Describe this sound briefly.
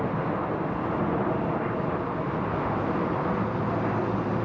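Jet airliner climbing out after takeoff, its engines heard as a steady, even noise with a faint hum.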